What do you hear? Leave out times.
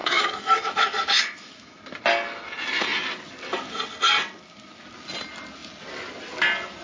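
A metal spatula scraping and clanking on a steel flat-top griddle in several short bouts as biscuits are slid up and flipped, with the clank of a steel dome lid being lifted off.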